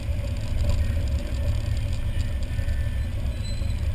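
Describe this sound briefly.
Can-Am Spyder engine running at idle and low speed.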